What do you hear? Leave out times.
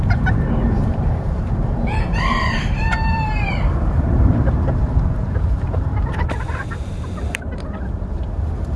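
Mille Fleur d'Uccle bantam chickens clucking, with a bantam rooster crowing several times over a steady low rumble.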